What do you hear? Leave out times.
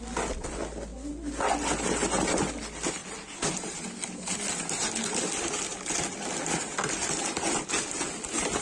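Hands crinkling and tearing a thin plastic courier mailer bag and handling the cardboard shoe box inside: an irregular run of crackles, rustles and sharp clicks.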